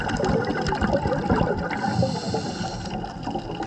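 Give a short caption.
Muffled bubbling and gurgling of water heard underwater.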